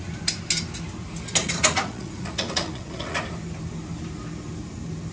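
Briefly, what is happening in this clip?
Scattered metal clicks and clinks of 10-inch tongue-and-groove channel-lock pliers being adjusted and fitted onto brass union nuts on water-meter piping.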